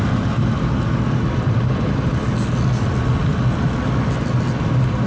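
Boat engine running steadily under way at trolling speed, a constant low hum with water and wind noise over it. A single sharp click just before the end.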